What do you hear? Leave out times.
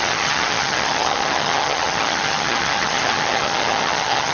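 Sandblasting nozzle spraying crushed-glass abrasive onto a wheel rim: a loud, steady hiss.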